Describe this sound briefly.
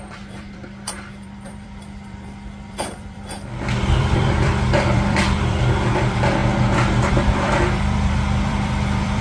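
Electric chainsaw sharpener, its grinding wheel brought down on the teeth of a sawmill bandsaw blade one after another.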